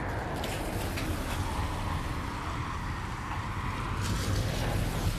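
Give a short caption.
Traffic on a rain-wet street.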